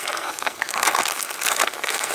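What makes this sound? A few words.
packaging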